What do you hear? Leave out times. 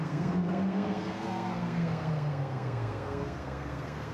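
Several cars accelerating away one after another, their engines climbing in pitch and dropping at each gear change.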